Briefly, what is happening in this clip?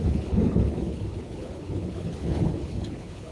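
Heavy storm rain with strong wind.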